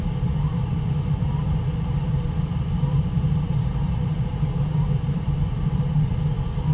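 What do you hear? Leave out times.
Steady low rumble of rushing water from Brooks Falls and the rapids below it, unbroken throughout.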